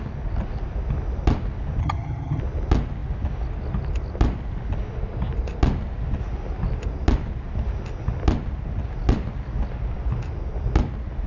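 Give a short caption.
Starmine barrage of large aerial firework shells.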